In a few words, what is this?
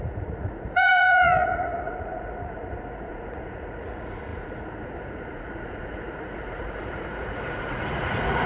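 train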